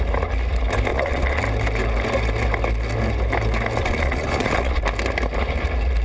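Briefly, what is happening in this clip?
Trailmaster 200 XRX dirt bike's small single-cylinder four-stroke engine running under way, its pitch stepping up and down several times with throttle and gear changes. Many short knocks and rattles come from the bike jolting over the rough trail.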